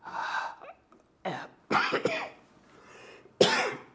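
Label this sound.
cough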